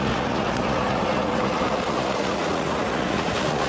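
Helicopter flying overhead, a steady drone with a few faint steady tones in it, over wind and surf noise.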